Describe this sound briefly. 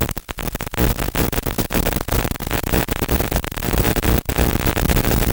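Static hiss from an analog 5.8 GHz FPV video receiver's audio output.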